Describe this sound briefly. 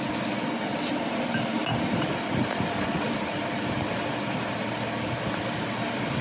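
Sharp metallic clinks of steel truck tie rod end parts and a steel pipe knocking against a steel anvil block.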